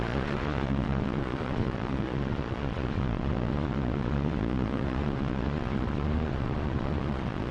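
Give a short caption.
Steady wind rush on the microphone of a Kawasaki Z1000SX riding at a steady motorway speed, with the motorcycle's running and road noise underneath. The pitch does not rise or fall, so the bike is cruising, not accelerating.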